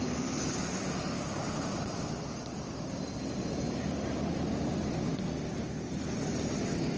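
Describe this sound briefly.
A car engine running and revving up and down as the car drives laps around a dirt field, the level swelling and dipping as it passes.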